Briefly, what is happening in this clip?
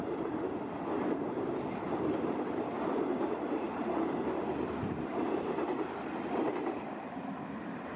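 Passenger train coaches running past close by at speed, a loud rhythmic rolling sound of wheels on rails.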